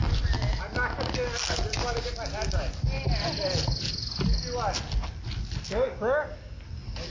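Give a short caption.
Voices talking on and off.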